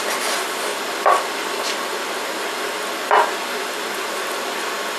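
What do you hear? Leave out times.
Chinese cleaver chopping raw chicken thighs on a wooden chopping board.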